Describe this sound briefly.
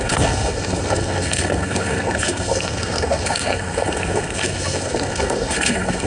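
Kayak paddling.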